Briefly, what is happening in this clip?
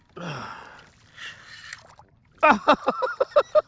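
Hard breaths from the angler while he fights a hooked fish.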